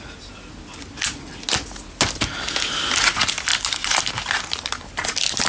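Foil Pokémon booster pack wrappers crinkling as a pile of packs is handled. A couple of sharp crackles come about one and one and a half seconds in, then steady crinkling that grows louder near the end.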